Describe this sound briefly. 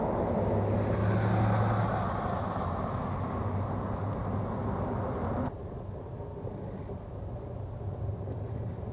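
Steady motor-vehicle engine and tyre noise on snow-covered roads, changing abruptly at edit cuts.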